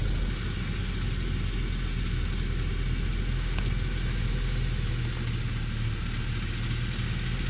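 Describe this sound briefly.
Old Thaco Forland truck's diesel engine running steadily under a load of acacia logs.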